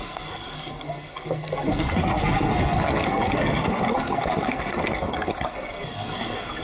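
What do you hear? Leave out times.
Scuba diver breathing through a regulator underwater.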